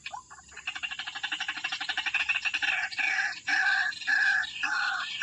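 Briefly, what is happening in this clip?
White-breasted waterhens (ruak-ruak) calling: scattered short notes.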